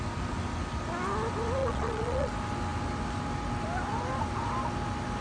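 ISA Brown hen giving soft, wavering, rising calls in two short runs, about a second in and again around three and a half seconds in, over a steady faint background hum.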